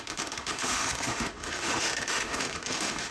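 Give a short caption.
Box packaging being handled.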